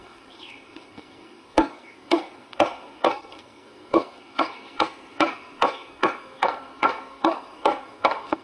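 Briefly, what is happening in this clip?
Machete blade chopping into a wooden beam.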